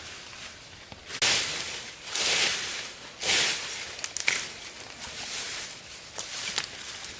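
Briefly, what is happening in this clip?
Fern fronds and leafy branches rustling and swishing as they are handled and pushed into place on the shelter.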